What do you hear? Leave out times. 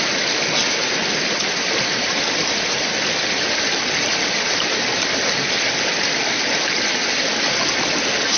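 Steady rush of flowing water, like a stream, with a few short clicks and two brief louder sounds over it.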